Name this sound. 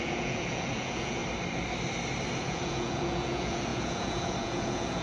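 jet engine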